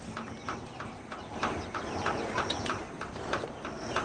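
Quick, regular clicking or tapping, about three clicks a second, over a faint high steady tone.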